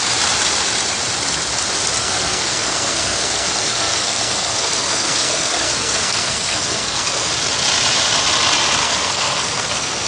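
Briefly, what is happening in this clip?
Lawn sprinklers spraying water over grass, a steady hiss of falling spray like rain.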